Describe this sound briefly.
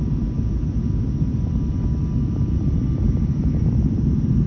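Steady low rumble of an Airbus A350-900's cabin in descent: airflow and engine noise heard from a seat.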